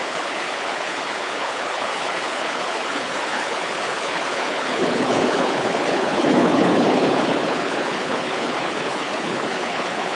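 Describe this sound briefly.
Steady rain falling during a thunderstorm.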